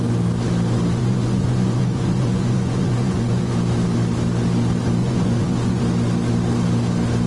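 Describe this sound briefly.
Cabin drone of a Cessna T303 Crusader's twin turbocharged six-cylinder piston engines and propellers in flight: a loud, steady hum made of several low tones over a rushing noise, unchanging throughout.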